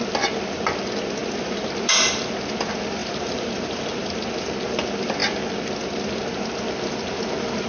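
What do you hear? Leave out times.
A metal spoon clinks against a skillet and a china plate as rice is topped with gravy and steak.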